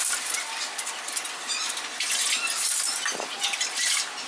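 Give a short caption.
Charcoal crackling and vegetable slices sizzling on a wire grill over a clay charcoal stove: a continuous, irregular patter of small pops and ticks, with a few sharper pops.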